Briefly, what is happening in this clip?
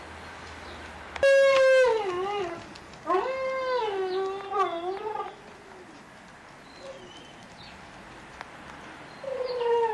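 Giant Schnauzer puppy crying.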